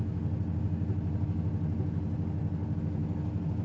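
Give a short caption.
Mademsa Fuzzy Logic top-loading washing machine in its spin cycle, the drum spinning with a steady motor hum and one held low tone.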